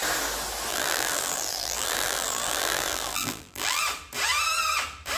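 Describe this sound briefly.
Corded electric drill boring holes through a laminated board tabletop. It runs for a long stretch with a few quick stops and restarts, the motor pitch rising and falling as the bit bites.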